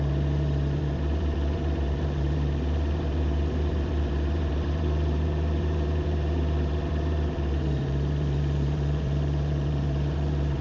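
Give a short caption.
Mini excavator's diesel engine running steadily at a constant speed.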